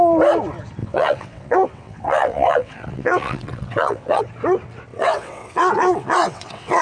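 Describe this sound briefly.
Dogs barking and yipping as they wrestle in rough play.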